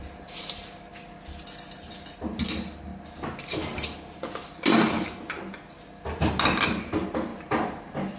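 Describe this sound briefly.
Metal utensils clinking and scraping against dishes and pots, irregular, with a few louder knocks.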